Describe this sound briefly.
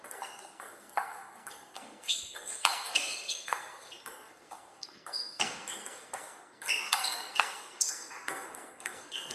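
A plastic table tennis ball being struck back and forth with rubber-faced bats and bouncing on the table in a rally.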